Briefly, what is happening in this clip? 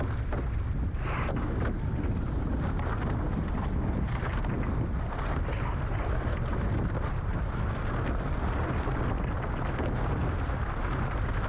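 Wind buffeting the microphone in a steady, heavy rumble, with water rushing and splashing past the hulls of a Nacra 15 sailing catamaran under way.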